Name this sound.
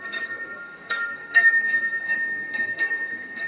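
wind chime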